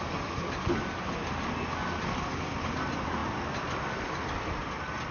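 Steady road traffic and gas-station background noise with a low hum, and a faint short tone repeating about once a second.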